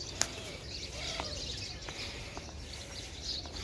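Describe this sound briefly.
Many small birds chirping over a steady low rumble of outdoor background noise.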